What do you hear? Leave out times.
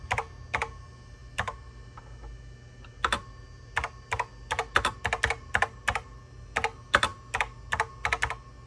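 Typing on a NABU PC keyboard.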